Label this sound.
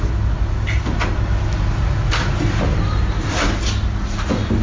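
handling noise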